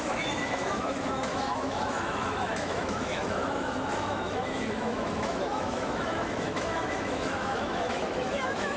Istanbul, Istiklal caddesi at night
Istiklal Caddesi, the street of the many manias. Whatever you do expect, its there. If there is such a thing as the aesthetics of the crowds, it comes to a climax in this place during the night. The result is a sonic conundrum. The recording was made walking down the street for approximately 500 meters.